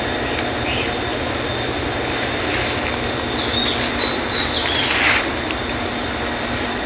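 Insect chirping in quick groups of three or four high pulses that keep repeating, over a steady outdoor background noise. There is a brief swish about five seconds in.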